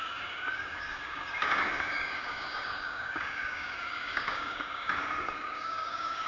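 Electric go-kart's motor whining, its pitch rising and falling with speed, with a few sharp knocks along the way.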